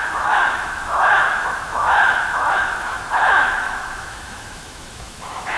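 Ural owl barking: a run of harsh, rough barks about one every 0.7 seconds, then a pause and one more bark near the end.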